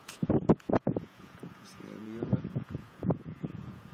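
Indistinct talking, with a few sharp knocks in the first second.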